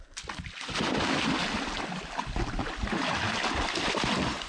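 A dog splashing and wading through shallow creek water as it retrieves a stick, the splashing starting about a second in and churning on irregularly.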